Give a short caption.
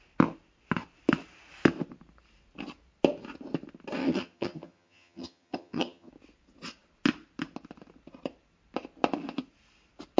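Plastic toy horse figures tapped and set down on a wooden floor as they are moved along by hand.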